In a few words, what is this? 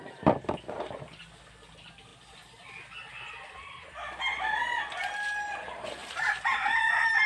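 rooster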